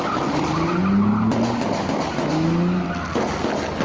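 A car engine revving in several rising pulls while its tyres squeal and skid, as when a car spins doughnuts.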